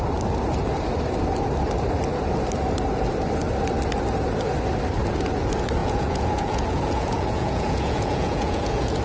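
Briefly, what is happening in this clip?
Snowstorm wind blowing as a steady deep rumble.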